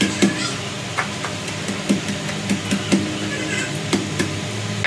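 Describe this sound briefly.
Wooden pestle pounding cassava leaves in a mortar.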